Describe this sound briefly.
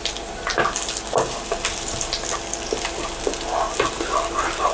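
Chopped garlic frying in hot oil in a pan.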